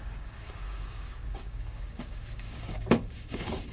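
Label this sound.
object handling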